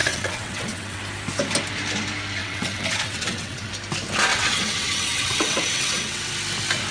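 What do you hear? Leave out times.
Vibratory bowl feeders of a hardware counting and packing machine running, with a steady low hum under a dense rattle of screws and small metal parts clattering around the bowls and along the feed tracks.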